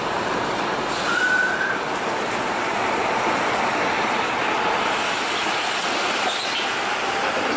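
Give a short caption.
Mercedes-Benz Arocs truck unloading a tipper semitrailer: the engine drives the hydraulic tipping ram as the body rises, and quarry stone slides and pours out of the tail.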